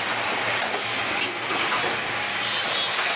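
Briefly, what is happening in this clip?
Automatic switch assembly machine running: a constant rapid clatter of clicks and knocks from its pneumatic cylinders and indexing mechanisms, with repeated bursts of compressed-air hiss.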